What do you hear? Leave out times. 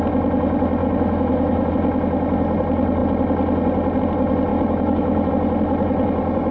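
Piper PA-28-161's four-cylinder Lycoming engine idling steadily, heard from inside the cockpit with the propeller turning.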